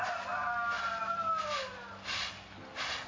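A rooster crowing once: a long call that falls in pitch as it fades about one and a half seconds in. A straw broom sweeps a dirt yard, with its strokes heard again near the end.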